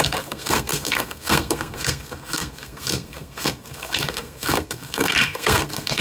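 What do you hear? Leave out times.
Hands squeezing and poking a thick, putty-like pale blue slime in a bowl: a fast, irregular stream of sharp, sticky pops and clicks.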